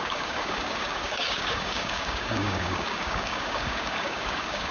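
Shallow creek running over rocks, a steady trickle of water, with one sharp click about one and a half seconds in.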